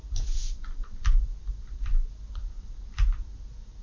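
Computer mouse clicking: about five separate sharp clicks at irregular spacing, the loudest just over a second in, with a brief hiss about half a second in.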